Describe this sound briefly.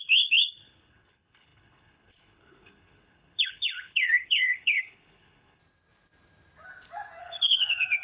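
Female sirdung, the cipoh or common iora, calling from its cage: a varied run of short sharp chirps and quick rattling trills, with pauses between bursts. A steady thin high whine runs underneath.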